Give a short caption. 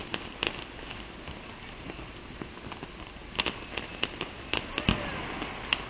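Fireworks and firecrackers going off: irregular sharp bangs and cracks, some close together, with several louder reports.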